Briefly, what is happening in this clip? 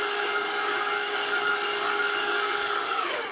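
Brushless electric motor driving a Vivolo gear oil pump, whining steadily at high speed.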